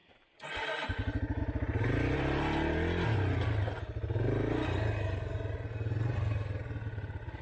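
Yamaha dirt bike's single-cylinder engine starting about half a second in, revving up, then running on under throttle as the bike rides along. A loud clatter comes right at the end.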